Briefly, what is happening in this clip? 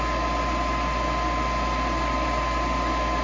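Draft inducer motor of an Airtemp two-stage gas furnace running steadily after start-up, a low hum with a steady high tone over it, while it pre-purges and proves the pressure switch before ignition.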